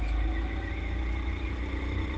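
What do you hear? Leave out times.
Rental go-kart engine heard from onboard, revving up along the straights and easing off into the corners, its pitch rising and falling, with two brief sharp knocks.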